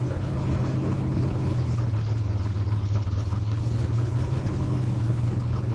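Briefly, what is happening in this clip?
Jet sprint boat engine idling steadily, with a few short rises in pitch from light throttle blips.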